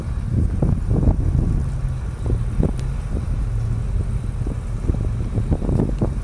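A truck engine running steadily, a low drone, with wind buffeting the microphone.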